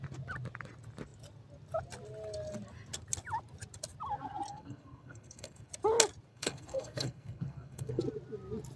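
Grey francolins giving soft clucks and short calls while feeding, with the loudest call about six seconds in, mixed with sharp taps from their beaks pecking at the soil. A low steady hum runs underneath.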